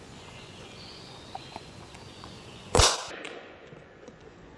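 A single sharp shot from a Goblin Solo miniature CO2 paintball pistol about three seconds in, with a brief ringing tail: a low-powered shot of about 147 FPS.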